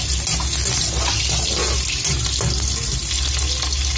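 Onions and dried red chillies sizzling in hot oil in a metal kadai while a perforated metal spatula stirs them, with a few sharp clicks of the spatula against the pan.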